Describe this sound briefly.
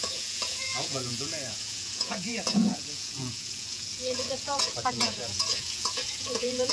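Onions and tomatoes frying in hot oil in a cooking pan, sizzling steadily as they are stirred.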